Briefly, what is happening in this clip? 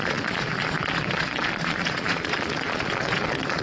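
A small audience applauding: a steady patter of hand claps.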